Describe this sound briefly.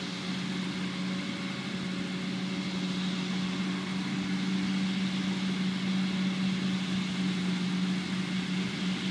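A farm tractor's diesel engine idles steadily.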